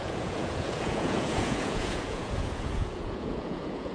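Ocean surf washing and breaking over a rocky lava shoreline, with wind buffeting the microphone; the wash swells a little louder midway through.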